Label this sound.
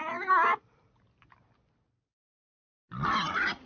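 pig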